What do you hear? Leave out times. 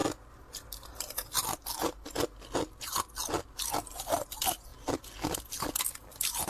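Thin ice being bitten and chewed: rapid crisp cracks and crunches.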